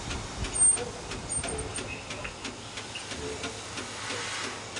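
Steam locomotive 423.0145's cab at rest: scattered faint clicks and knocks from the fittings, a sharper click with a brief squeak about half a second in, and a short hiss of steam a little past three and a half seconds in.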